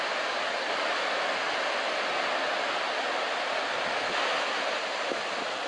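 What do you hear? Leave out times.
Breaking surf on a sandy beach: a steady, even hiss of whitewater with no single crash standing out, growing slightly louder in the latter half.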